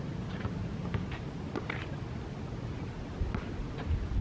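A basketball bouncing on an outdoor asphalt court: a few sharp, irregularly spaced bounces, the loudest about three and a half seconds in, over a low steady rumble.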